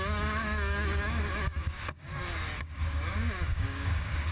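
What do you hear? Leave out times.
65cc two-stroke motocross bike engine running hard, its pitch rising and falling as the rider works the throttle, with low wind rumble on the bike-mounted microphone.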